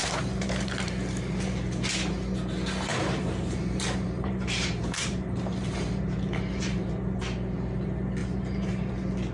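Scattered footsteps and light knocks on a concrete floor, with the clearest about two and a half seconds in, over a steady low hum.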